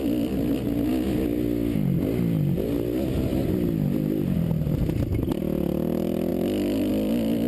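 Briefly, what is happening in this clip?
Dirt bike engine under hard riding.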